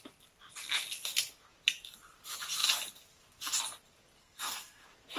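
A person chewing crunchy food close to the microphone: faint crunches roughly every second, with breaths between them.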